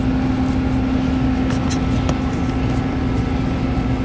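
Steady low machine hum with one constant pitch, and a couple of faint light clicks partway through.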